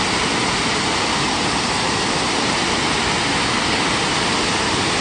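Waterfall pouring over a rock ledge into a pool: a steady, even rush of falling water.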